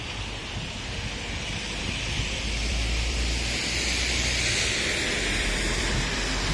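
Rain hissing on an umbrella and a wet street, with wind rumbling on the microphone; the hiss and rumble grow louder about two seconds in.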